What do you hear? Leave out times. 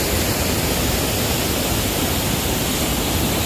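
Waterfall cascading into a rocky forest stream: a steady, loud, unbroken rush of falling and flowing water.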